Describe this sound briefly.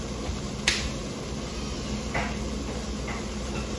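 Seasoning being added from a spice shaker.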